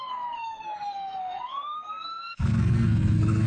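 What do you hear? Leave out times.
An emergency-vehicle siren wails.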